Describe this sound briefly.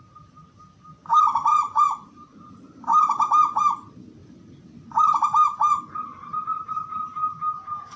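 Zebra dove (perkutut) singing: four loud cooing phrases, each a quick run of clear notes.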